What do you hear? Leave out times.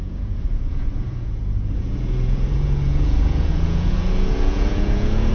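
A BMW 530i's straight-six engine heard from inside the cabin as the car accelerates away. Its pitch rises steadily and the sound grows louder.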